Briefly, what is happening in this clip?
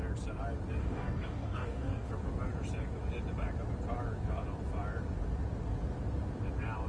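Steady low rumble of engine and road noise inside a vehicle's cab driving at highway speed.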